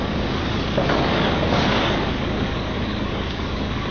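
Loud, steady low rumble of idling diesel vehicle engines, swelling briefly about one and a half seconds in.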